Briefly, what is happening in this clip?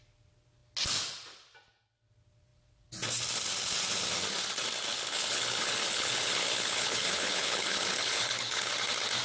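Electric arc welding.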